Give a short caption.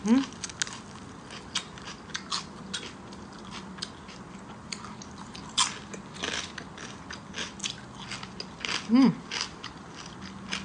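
Close-up eating sounds of baked pork with crisp, charred skin and lettuce: wet chewing with scattered sharp crunches and bites at uneven intervals.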